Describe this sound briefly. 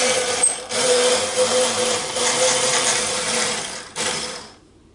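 Electric drive of a B9 robot arm's lead screw running the carriage in along its drawer slide: a steady motor hum with mechanical rattle from the screw, slide and drag chain.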